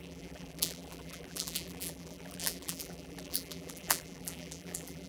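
Small crinkles and clicks of a plastic-wrapped LOL Surprise Lil Sisters toy ball being picked at and peeled open by hand, in irregular sharp snaps, the sharpest right at the start and about four seconds in.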